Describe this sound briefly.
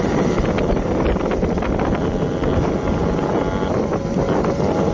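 Motorcycle engine running under way, heard from the saddle, with wind on the microphone.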